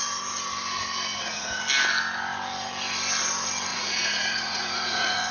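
Firman four-stroke brush cutter running steadily, its spinning cutting head swishing through grass, with one short sharp louder hit about one and a half seconds in.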